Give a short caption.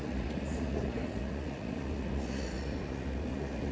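Inside a WMATA 2000-series Metrorail car running at speed: a steady low rumble of wheels and running gear on the rails.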